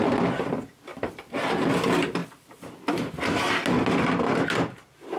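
Tools and hard cases clattering and scraping on a metal storage shelf as a pneumatic framing nailer is dug out and lifted free, in three spells of knocks and rattles.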